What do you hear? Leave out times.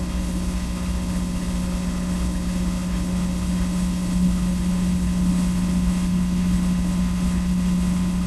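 Loud, steady electrical hum: a constant low-pitched drone that does not change.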